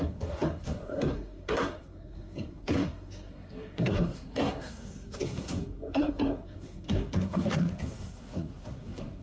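Irregular knocks and clatter of things being put away in a cupboard, about a dozen in all, with the sharpest knock about two and a half seconds in.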